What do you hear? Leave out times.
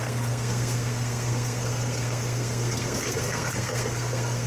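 Large pot of salted water boiling steadily with a cabbage head in it, over a steady low hum. A few light clicks come from a knife and fork working against the cabbage and the pot.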